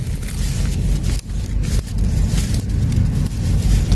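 Dry leaves and twigs crackling and a knife scraping in the soil as small mushrooms are dug out of the leaf litter. Under it runs a steady, uneven low rumble.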